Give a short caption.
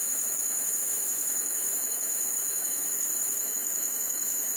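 Crickets chirring in a steady, high-pitched chorus over constant hiss.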